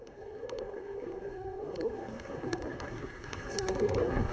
Aukštaitija National Park, Lithuania, old fishing net - old fishing net
recording from ongoing Debris Ecology project: contact microphones on found object - old fishing net in the wind
Ignalina district municipality, Lithuania, 29 April, 15:45